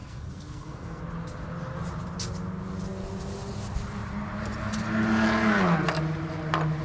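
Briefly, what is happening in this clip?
A car driving past: its engine hum grows louder.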